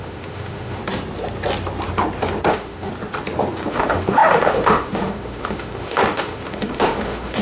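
Hands opening a cardboard box with scissors: irregular clicks, scrapes and rustles of cardboard and packing tape.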